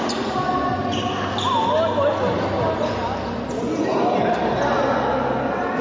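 Badminton rackets striking shuttlecocks in a series of sharp cracks, with sneakers squeaking on the wooden court floor about two seconds in, over chatter in a large echoing sports hall.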